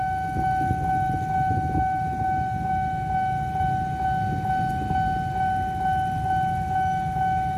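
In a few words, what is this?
crossing alarm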